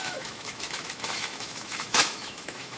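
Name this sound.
rooster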